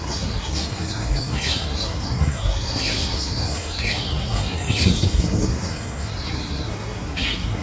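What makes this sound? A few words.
bird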